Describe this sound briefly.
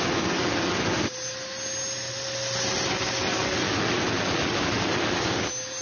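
Angle grinder with a cutting disc running at a steady whine while it cuts a steel drink can open, in three long passes of harsh grinding noise.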